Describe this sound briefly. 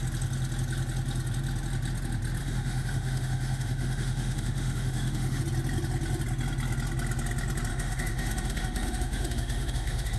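The 402 cubic-inch big-block Chevrolet V8 in a 1954 Chevrolet pickup idling steadily, a loud, even low rumble.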